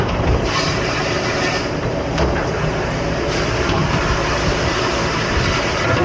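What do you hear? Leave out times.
Dish-room clatter: a few sharp knocks of dishes and racks.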